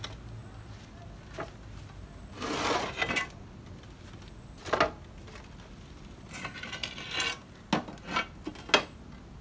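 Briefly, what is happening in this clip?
Loose wooden planks being handled and stepped on: scattered sharp knocks and clicks, with several bursts of scraping.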